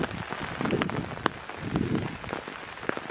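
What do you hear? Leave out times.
Heavy monsoon rain falling steadily, with single drops ticking sharply close by and uneven low thumps coming and going.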